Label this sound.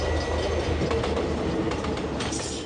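diesel train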